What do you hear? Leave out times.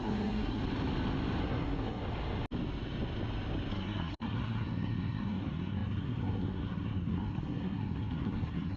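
Motorcycle engine running steadily while riding, with wind and road noise.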